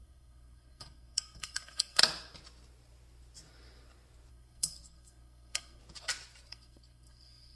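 Handheld spot welder's probes welding nickel strip onto 18650 lithium-ion cells: sharp snapping clicks in two clusters, the loudest about two seconds in.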